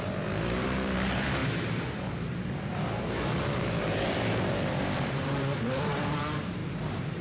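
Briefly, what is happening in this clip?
Several racing quad (ATV) engines running at once, their pitch rising and falling as the riders accelerate and back off over the dirt jumps.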